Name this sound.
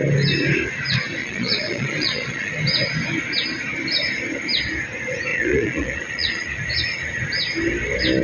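animal call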